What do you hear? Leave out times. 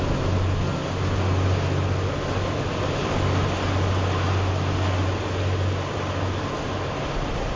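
Large ferry passing close: a steady low engine drone over the rushing hiss of its churning wake.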